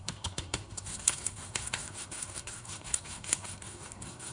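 Pan of rice and water bubbling on the hob: an irregular run of small pops and clicks over a faint steady hum.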